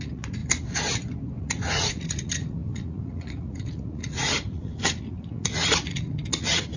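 Y-shaped vegetable peeler shaving the skin off a white eggplant: a series of about ten short rasping scrapes, one per stroke of the blade, irregularly spaced with a lull around the middle.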